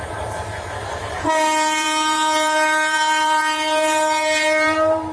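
Diesel locomotive horn sounding one long, steady blast of about four seconds, starting about one and a half seconds in. A low rumble from the train comes before it.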